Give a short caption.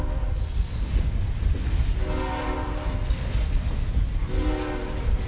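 CSX freight train passing close by.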